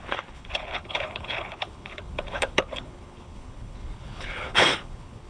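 Irregular metal clicks and clinks as the bolt, washer and tensioner pulley are worked off the tensioner bracket by hand. About four and a half seconds in, a short, loud rushing noise.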